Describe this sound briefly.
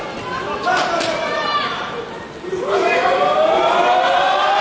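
Boxing arena crowd.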